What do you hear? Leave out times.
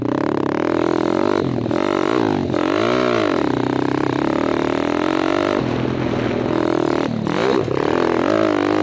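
Kawasaki KLX 177 stroker dirt bike's single-cylinder four-stroke engine being ridden hard, its revs rising and falling again and again as the throttle opens and closes.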